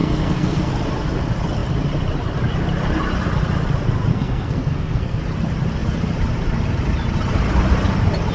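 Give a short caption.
Street traffic heard from a motor scooter crawling through a jam: a steady low rumble of car and motorbike engines running at low speed, with no single sound standing out.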